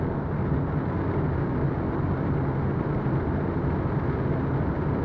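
Steady flight-deck noise of a Boeing 777 on final approach: an even rush with a low hum beneath it.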